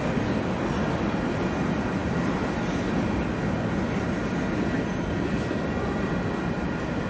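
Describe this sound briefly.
Union Pacific freight train rolling past, its cars making a steady, loud rolling noise with faint high tones over it.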